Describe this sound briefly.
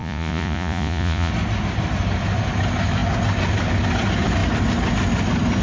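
Indian Railways diesel locomotive passing close by, with a steady low engine rumble and the clatter of wheels and carriages.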